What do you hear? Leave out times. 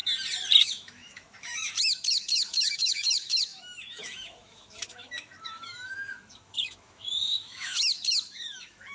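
Indian ringneck parrot giving bursts of high, rapid chattering squawks, with short pauses between the bursts.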